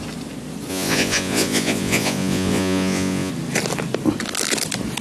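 Handling noise of a small plastic cup: scattered light clicks, then a cluster of louder crackling and scraping about three and a half to four and a half seconds in.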